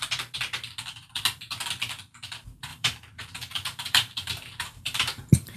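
Computer keyboard typing: a dense, irregular run of quick keystrokes as values are entered into software fields.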